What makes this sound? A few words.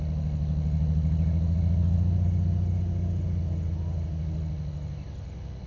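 vehicle engine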